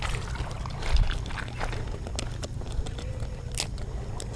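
Water trickling and lapping at a pebble shore, with scattered light clicks and one sharp click about three and a half seconds in.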